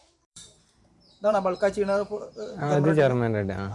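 A man's voice speaking after a quiet pause of about a second and a half.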